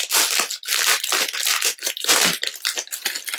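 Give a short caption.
A store-bought decoration's packaging being torn open and crinkled by hand.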